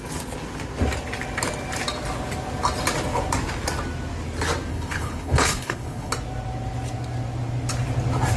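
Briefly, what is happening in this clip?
Metal ladle knocking, clinking and scraping against the side of a metal cooking pot as crabs and prawns are stirred and tossed in sauce.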